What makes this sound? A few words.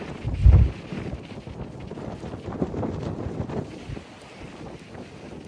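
wind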